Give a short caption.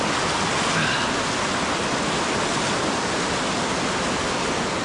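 Steady rush of flowing stream water.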